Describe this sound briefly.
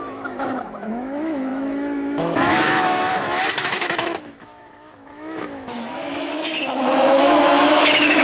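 Audi Sport quattro S1 rally car's turbocharged five-cylinder engine, revved hard and rising and falling in pitch through repeated gear changes.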